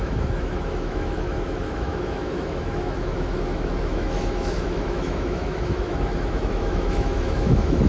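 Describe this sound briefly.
TransPennine Express Class 397 electric multiple unit approaching: a steady low rumble with a faint steady hum, growing slowly louder.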